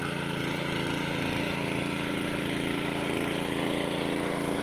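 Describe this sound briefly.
Honda GX200 single-cylinder four-stroke engine running steadily on a power weeder as its rotary tines churn through dry soil.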